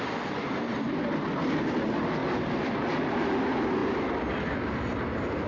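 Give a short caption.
Loud, steady engine noise from an aircraft flying over, with no breaks.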